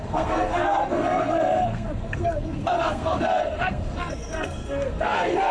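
A crowd of men marching and chanting a protest slogan in unison. The shouting comes in three loud bursts about every two and a half seconds, with weaker voices between.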